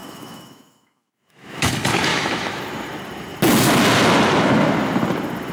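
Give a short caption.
Three 5-inch canister firework shells fired one after another.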